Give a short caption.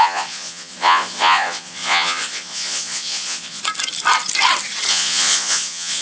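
Eggs sizzling in hot oil in a metal wok, a steady hiss.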